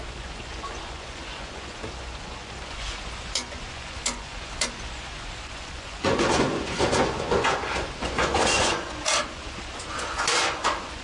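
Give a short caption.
Steady hiss of rain.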